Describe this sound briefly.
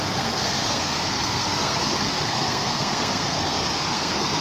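Stream rushing over rocks and small cascades: a steady, even rush of water.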